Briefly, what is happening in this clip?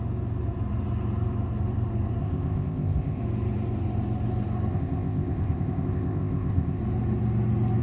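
Diesel locomotive hauling an empty oil freight train approaching.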